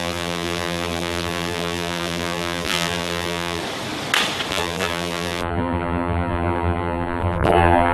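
A Fluke 28-II multimeter dropped more than 30 m onto concrete, landing with sharp clacks. There is one about two and a half seconds in and a quick cluster of three around five seconds, then one loud echoing crack near the end. A steady rushing noise runs underneath.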